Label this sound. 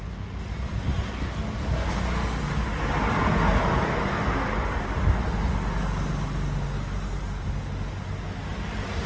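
vehicle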